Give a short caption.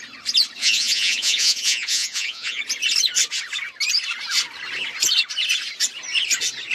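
A flock of budgerigars chattering continuously: a dense, overlapping stream of short, high chirps and warbles from many birds at once.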